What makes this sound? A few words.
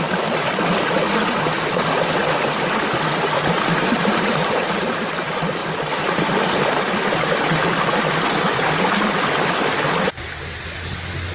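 stream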